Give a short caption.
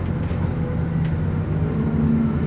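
Bus engine and drivetrain heard from inside the passenger saloon while the bus is under way.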